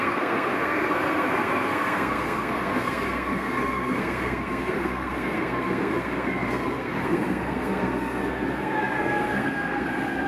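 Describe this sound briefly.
Running noise inside a Berlin U-Bahn G1/E subway car travelling through the tunnel: a steady rumble with a whine on top.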